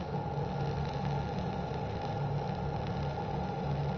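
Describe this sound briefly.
Gas-shielded (dual shield) flux-cored wire welding arc, run at about 26.5 volts and 480 wire feed speed, crackling steadily through one continuous pass.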